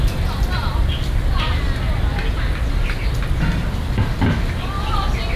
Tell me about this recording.
Chirp, Traffic Sound, In the university